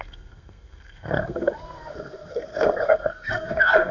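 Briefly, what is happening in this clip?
Humpback whales calling underwater: long held moans and short whoops that bend up and down in pitch.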